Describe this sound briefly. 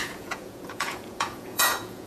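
A metal spoon stirring flour on a plate.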